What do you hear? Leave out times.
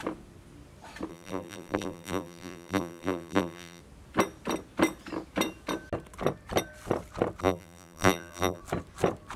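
Pestle pounding green papaya salad in a mortar.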